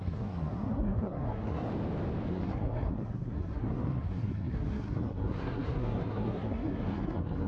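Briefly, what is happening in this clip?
Wind buffeting a helmet-mounted GoPro's microphone at skiing speed, a loud steady rumble, over the hiss of skis sliding on groomed snow that thins out briefly several times.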